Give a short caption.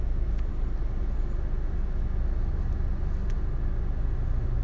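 Steady low rumble with no distinct events.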